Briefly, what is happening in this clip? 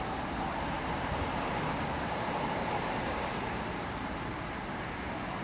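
Vy Class 72 electric multiple unit running away along curved track: a steady rumble of wheels and motors with a faint high whine, dropping slightly in level as it recedes.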